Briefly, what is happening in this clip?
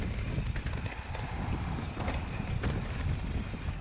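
Wind buffeting the camera microphone of a mountain biker riding down a dirt trail, a heavy, gusting rumble with scattered clicks and rattles from the bike over rough ground.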